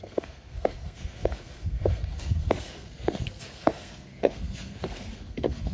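High-heeled shoes walking on a paved path: sharp heel clicks at a steady pace, a little under two steps a second, over a low rumble.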